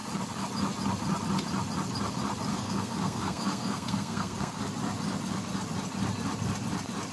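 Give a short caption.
Tube terminal assembly machine running, with its vibratory bowl feeder.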